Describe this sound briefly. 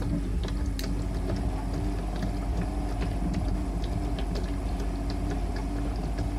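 Toy front-loading washing machine running a wash: its small motor gives a faint steady hum as the drum turns, with scattered light clicks and ticks throughout.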